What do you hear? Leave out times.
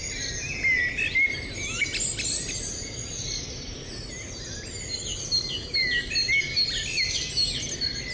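Dawn-chorus-like forest birdsong: many songbirds chirping and trilling at once, a dense, continuous twittering over faint background hiss.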